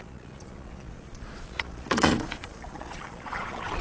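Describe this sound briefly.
Kayak paddle strokes.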